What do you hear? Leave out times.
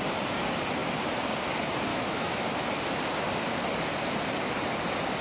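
Låtefossen, a twin waterfall in heavy flow, crashing down rock into spray.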